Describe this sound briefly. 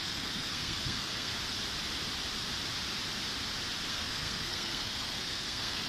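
Steady rush of river water pouring over a low sloping concrete weir and churning below it, an even hiss with no breaks.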